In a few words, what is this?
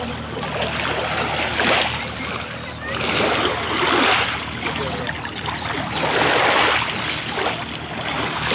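waves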